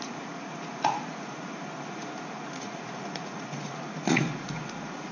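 Hands working a motorcycle turn signal's plastic amber lens and housing: three sharp plastic clicks, about half a second in, past the middle and near the end, over a faint steady hum.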